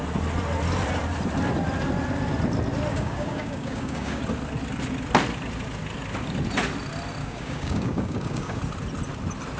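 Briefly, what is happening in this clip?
WWII military vehicles (a Dodge weapons carrier and Willys-type jeeps with their four-cylinder engines) driving slowly past one after another, engines running at low speed.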